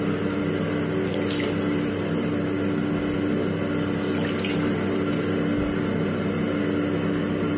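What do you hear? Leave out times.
Water running from a bathroom tap as a face is rinsed clean of a face mask, with a few sharp clicks and splashes and a steady hum underneath.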